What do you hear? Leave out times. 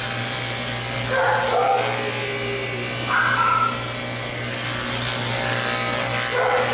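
Electric pet clippers humming steadily while shaving off a matted coat.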